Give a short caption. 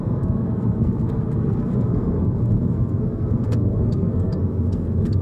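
Car driving on a road, heard from inside the cabin: a steady low engine and tyre rumble.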